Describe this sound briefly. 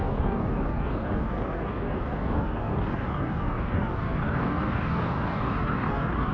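Wind rushing over the microphone of a motorcycle riding at about 50 mph, with the bike's engine running steadily underneath.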